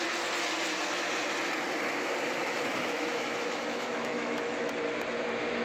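The field of NASCAR Cup Series stock cars racing past in a tight pack at full throttle: a loud, steady roar of many V8 engines, their engine notes shifting against each other.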